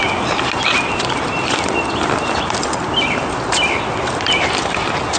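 Footsteps on a paved path with scattered light ticks, and short bird chirps in the background.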